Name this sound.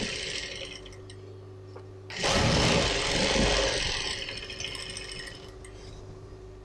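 sewing machine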